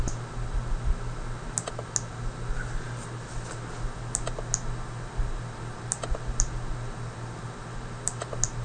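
Computer mouse button clicking in pairs, press and release, five times as sliders are grabbed and let go, over a steady low electrical hum.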